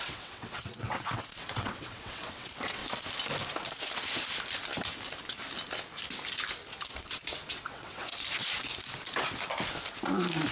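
Two small dogs tussling at close range: a busy run of quick scuffling clicks and rustles with short dog vocal sounds, and one brief pitched dog vocalisation near the end.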